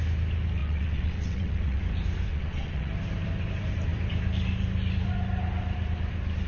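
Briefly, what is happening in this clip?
Narrowboat's diesel engine running steadily under way, a low rumble with a fast even pulse, heard inside a brick-lined canal tunnel.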